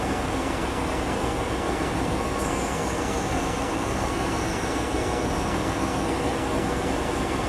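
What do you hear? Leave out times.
GV-E400 diesel-electric railcar standing with its diesel engine idling, a steady hum.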